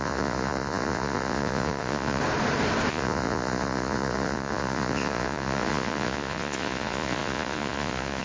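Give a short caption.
Steady outdoor rushing noise with no distinct events: an even wash of sound, like flowing river water, wind or distant traffic, that does not change in level.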